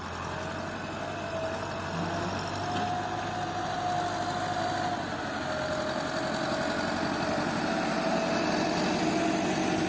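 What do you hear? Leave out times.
Tractor engine running steadily.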